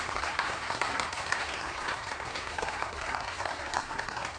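Audience applauding, easing off slightly toward the end.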